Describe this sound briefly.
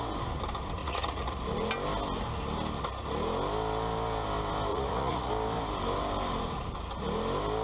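Polaris RZR side-by-side's engine heard from inside the cockpit, the revs rising and falling over and over as it is driven hard through bends.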